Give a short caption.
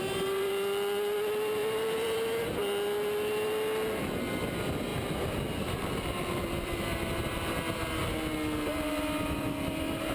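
Onboard sport-bike engine at racing speed, its pitch rising and falling between accelerating and braking, with abrupt steps in pitch at gear changes, over steady wind rush.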